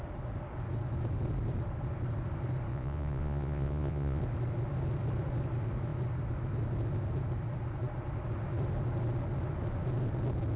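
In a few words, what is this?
rumble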